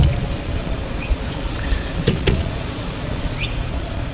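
A few light knocks and taps from hands and a tool working on the aluminium canopy and its insulation: one just after the start and a pair a little past two seconds. Two faint short rising chirps come in between, over a low steady background.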